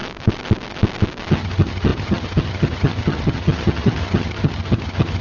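Fireworks going off in a rapid, evenly spaced barrage of bangs, about three or four a second, over continuous crackling.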